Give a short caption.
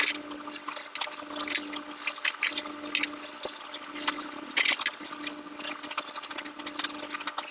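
A knife and fork clicking and scraping against a ceramic plate while cutting cooked chicken breast into small pieces.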